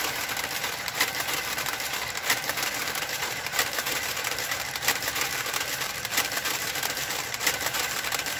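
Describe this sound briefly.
Brother knitting machine's motorised garter carriage running along the needle bed as it knits a row: a steady motor whir with constant fast clicking of the needles.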